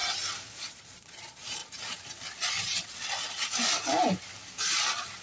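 Large sheet of thin tissue paper being peeled slowly off an inked printing plate: a faint crackling, rustling noise as the paper lifts away from the tacky ink, loudest at the start and swelling again a few times. A brief vocal sound about three and a half seconds in.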